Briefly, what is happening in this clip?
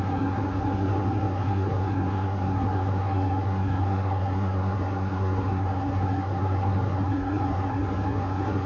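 Diamond DA42's twin engines and propellers running steadily, heard inside the cockpit, with a constant drone and a steady whine above it that never changes, a sign of a held power setting.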